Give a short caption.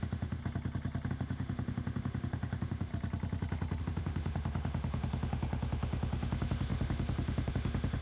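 1971 Honda CB450's parallel-twin engine idling steadily.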